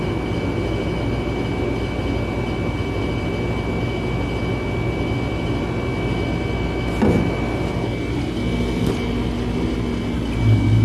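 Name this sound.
room hum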